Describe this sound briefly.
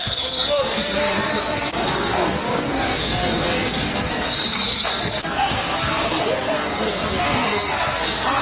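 Live sound of a basketball game in a large echoing gym: a steady hubbub of players' and spectators' voices with the ball bouncing on the hardwood and a few short high squeaks.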